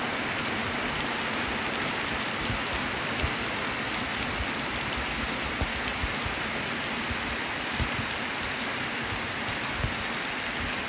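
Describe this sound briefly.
Steady rain falling, an even hiss with no pauses.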